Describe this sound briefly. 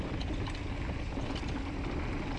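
Mountain bike riding fast downhill on a dry dirt trail: tyres rolling and wind rushing over the microphone, with scattered small clicks and rattles from the bike over bumps.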